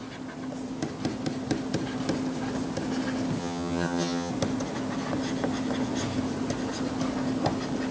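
Pen stylus writing on a tablet screen: a run of small quick taps and scratches as words are written out, over a steady low hum.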